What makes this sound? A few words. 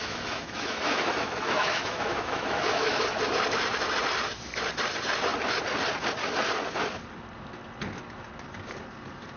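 cart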